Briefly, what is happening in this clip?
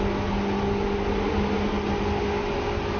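Seibu 2000-series electric train heard from on board: the traction motor whine, a steady tone that slowly rises in pitch as the train gathers speed, over a continuous rumble of wheels on rail.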